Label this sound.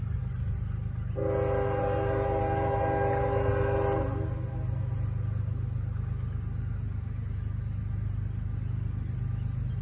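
train horn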